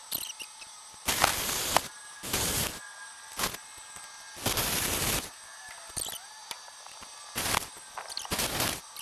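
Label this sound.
plasma cutter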